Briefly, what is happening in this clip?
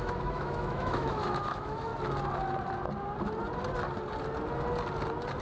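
Heavy log shredder working a log: its toothed rotor grinds and splits the wood with scattered sharp cracks. Over a steady low hum, the machine's drive whines and wavers up and down in pitch as it loads and eases under the log.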